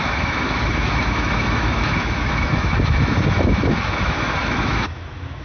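Fire engine's motor and water pump running steadily, with a constant high whine over a low rumble and a few low thumps a little past halfway. The sound cuts off abruptly about four and a half seconds in.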